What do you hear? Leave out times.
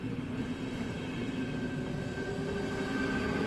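Level-crossing warning bell striking repeatedly as a ČD CityElefant double-deck electric unit comes through.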